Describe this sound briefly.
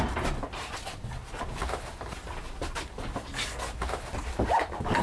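Scattered small knocks and clatter of objects and tools being handled at a workbench.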